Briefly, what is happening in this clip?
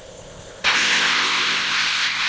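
Steam locomotive 60163 Tornado, an LNER Peppercorn A1 Pacific, standing with a steady faint hiss and hum.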